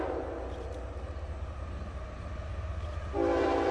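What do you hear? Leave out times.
Freight diesel locomotive's air horn sounding.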